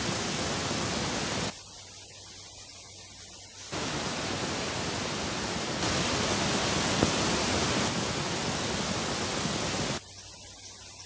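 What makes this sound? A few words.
test noise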